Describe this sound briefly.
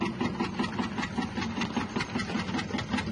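Electric tuber chip slicer running, its 180-watt motor driving a spinning wavy blade that cuts crinkle slices.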